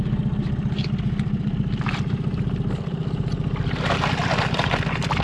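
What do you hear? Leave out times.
Yamaha outboard motor idling steadily with an even low pulse.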